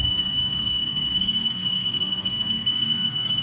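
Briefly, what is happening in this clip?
Altar bells ringing on and on at the elevation of the chalice after the consecration.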